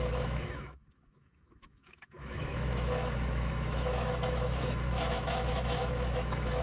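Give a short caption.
Wood lathe running with a turning tool cutting a spinning black walnut and epoxy duck call blank: a steady motor hum under a rough scraping of the tool on the wood.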